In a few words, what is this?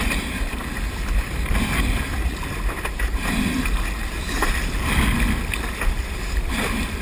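paddle stroke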